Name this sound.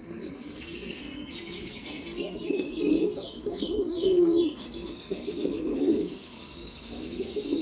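pigeon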